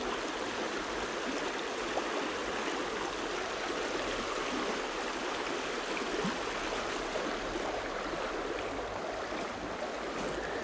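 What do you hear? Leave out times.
Small, shallow stream running over a stony bed: a steady rush of flowing water.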